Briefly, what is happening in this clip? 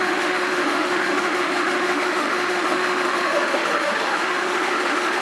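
Rope braiding machine running steadily: an even, dense mechanical noise with a faint steady hum.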